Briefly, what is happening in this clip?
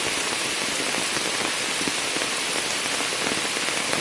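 Steady rain splashing onto standing floodwater and the leaves of a shrub, an even hiss of drops.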